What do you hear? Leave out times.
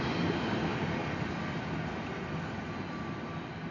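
A train rolling past, its steel wheels clattering over rail joints with scattered sharp clicks.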